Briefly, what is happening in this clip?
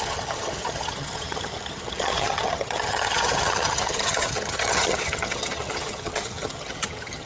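Dry concrete mix pours from a paper bag into a wooden form packed with rocks, a steady hiss with a few soft knocks.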